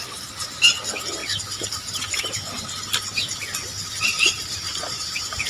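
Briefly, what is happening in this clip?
Hands squelching and swishing cow dung through cow urine in a metal basin to mix jeevamrit: faint, irregular wet squishes and small squeaks, with a couple of dull thumps.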